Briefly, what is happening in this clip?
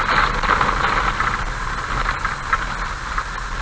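Car driving on a gravel road at about 35–40 km/h, heard from inside: a steady engine and tyre rumble with an uneven crackle of gravel under the tyres that swells and fades, and a little rattle.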